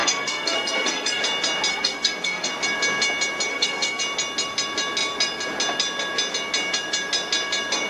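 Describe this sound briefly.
CSX double-stack container train rolling past at close range: a steady rumble and rattle of steel wheels on the rail.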